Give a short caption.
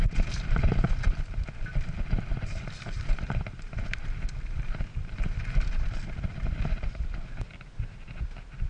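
Mountain bike ridden fast over a rough stony singletrack, heard from a camera on the rider: a continuous low rumble of wind on the microphone mixed with a constant jumble of knocks and rattles as the tyres and bike go over the stones.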